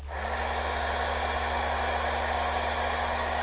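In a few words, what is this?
heat gun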